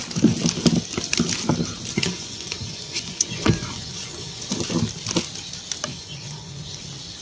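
Suppressed PCP air rifle firing once about three and a half seconds in, a single sharp crack that is by far the loudest sound. Scattered light clicks and knocks come before the shot and a few more just after it.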